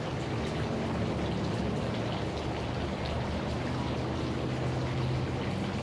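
Steady background hiss with a faint low hum underneath.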